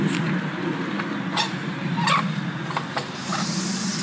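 Hedge leaves rustling and a few light clicks as a plastic handle extension is turned on an outdoor faucet hidden in the bush, over a steady low hum.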